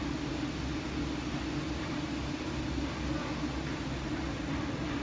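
Effe Pasha textile stenter machine running: a steady industrial drone with a low hum underneath, unchanging throughout.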